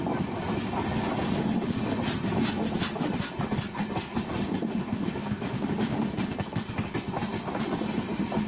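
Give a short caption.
Passenger train coaches passing close by at speed: a steady rumble and rush of wheels on rail.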